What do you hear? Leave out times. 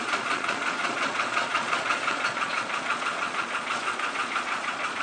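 Diesel engine of a 1932 Lister 0-4-0 diesel-mechanical narrow-gauge shunter, re-engined with a 20 hp Lister engine, chugging with an even pulsing beat as the loco moves slowly under load.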